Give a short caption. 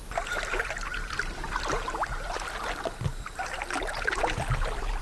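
Someone wading through a rain-swollen river.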